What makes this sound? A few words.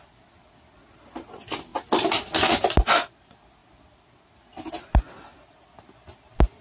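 cockatiel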